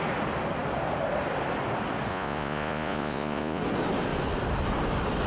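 Wind blowing and buffeting the microphone: a steady rush with a low rumble that grows stronger near the end.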